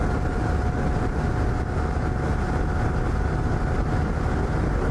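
Yamaha XT 660Z Ténéré motorcycle cruising at highway speed: a steady engine drone under a heavy low rumble of wind and road noise. A faint thin whine runs through it and fades out about four seconds in.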